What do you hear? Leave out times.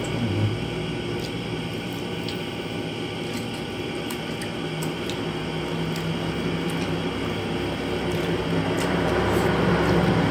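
Close-up wet chewing and small mouth clicks of a person eating soft food, rice and grilled eggplant, by hand, over a steady low hum.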